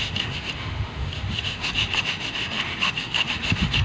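Knife blade scraping the scales off a large carp in quick, repeated rasping strokes.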